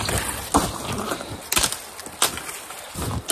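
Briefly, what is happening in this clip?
Dry twigs snapping off a dead branch as it is stripped by hand.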